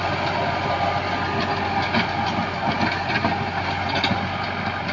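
Swaraj tractor's diesel engine running steadily under load while it pulls a Shaktiman rotavator tilling the soil, with a few short knocks in the middle.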